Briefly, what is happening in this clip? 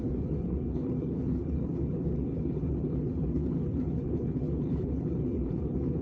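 Airliner cabin noise in cruise: a steady low roar of the jet engines and airflow.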